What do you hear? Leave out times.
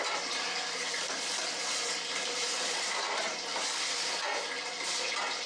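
Gloved hands scraping and pulling lint and dust out of a clothes dryer's cabinet, with rustling and sharp knocks against the sheet metal.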